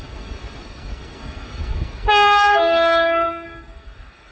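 A Grand Central Class 180 diesel multiple unit's two-tone horn sounding as it approaches the foot crossing: a short high note about two seconds in, followed by a longer lower note, together lasting about a second and a half. Before the horn, wind rumbles on the microphone.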